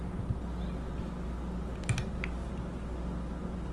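Steady low electrical hum, with two small clicks about two seconds in from hands working yarn and thread on a fly-tying hook.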